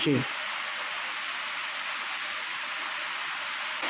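A short word of speech at the very start, then a steady, even hiss of background noise with nothing else in it.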